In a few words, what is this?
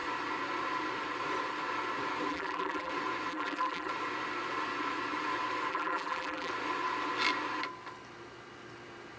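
speaker hum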